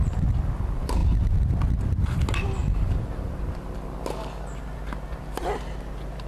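Tennis serve and rally: a sharp pop of racket strings on ball about every one and a half seconds as the ball is hit back and forth.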